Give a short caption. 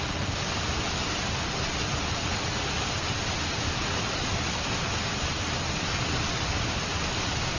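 Steady pink noise, an even rain-like hiss that does not change, used as the masking track of a subliminal recording.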